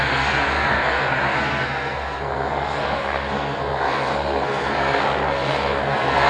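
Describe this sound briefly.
Saab 340 AEW&C twin-turboprop aircraft taxiing and lining up on the runway, its engines running at low taxi power: a steady propeller drone with a high whine.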